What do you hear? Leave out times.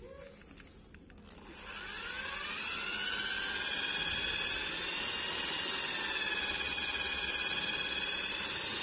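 Power drill spinning a wooden tobacco pipe for polishing.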